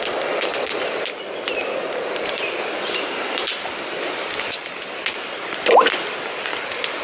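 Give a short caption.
Small wood fire crackling under a cooking pot: scattered sharp pops and clicks over a faint hiss.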